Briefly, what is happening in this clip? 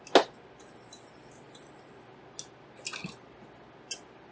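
Scattered small clicks and taps of a screwdriver and metal and plastic parts being handled as a graphics card's cooler shroud is screwed back on.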